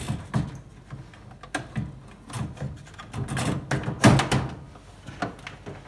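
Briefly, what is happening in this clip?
A gas boiler's control box being slid back into its housing in the metal boiler casing: scraping and a string of knocks and clicks.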